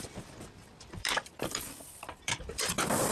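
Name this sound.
torch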